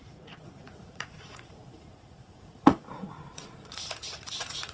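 A single sharp knock about three seconds in, then a plastic trigger spray bottle misting water onto paper: a run of quick squirts with a hiss, starting about a second later.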